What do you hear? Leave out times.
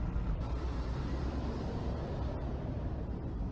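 Diesel engine of a Mack semi-truck running as it pulls a tanker trailer past, with tyre and road noise.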